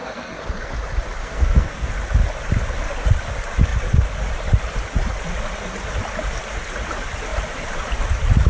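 Small creek running steadily, with irregular low thuds over it.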